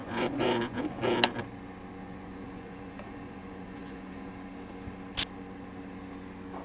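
Old electric sewing machine's gear train running in regular creaking clunks, about three a second, then stopping with a sharp click about one and a half seconds in; a steady low hum and a single click follow. The mechanism is binding on a broken gear whose teeth don't line up.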